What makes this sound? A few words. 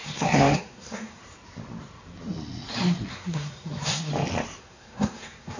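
dog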